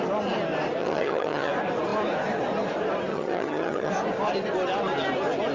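Dinner-party crowd chatter: many people talking at once around the tables, a steady hubbub of overlapping conversations.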